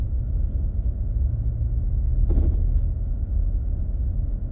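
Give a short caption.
Steady low rumble of a car's engine and tyres heard from inside the cabin while driving along a dirt clay road.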